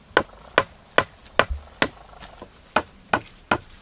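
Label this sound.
wood chopping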